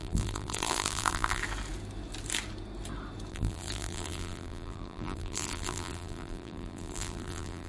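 Flaky croissant crusts crunching and crackling as they are bitten into and chewed, in several separate bites, the loudest about half a second in.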